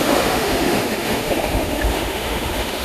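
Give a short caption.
Ocean waves breaking and washing up on a beach.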